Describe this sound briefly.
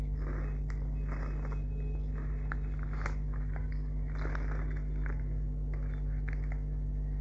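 Crunchy puffed protein snacks being bitten and chewed, with scattered short crisp crunches.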